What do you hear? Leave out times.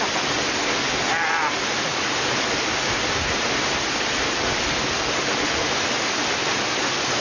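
An 80-foot waterfall plunging into its plunge pool: a steady, loud rush of falling water.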